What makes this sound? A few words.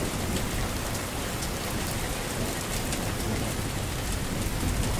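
falling water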